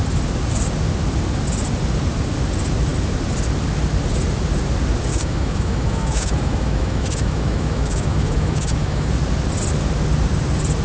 By night, a very soft ambience with criquets and owl on the Seine river bank.
France, 18 September, 21:50